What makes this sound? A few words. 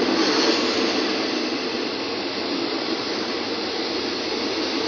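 train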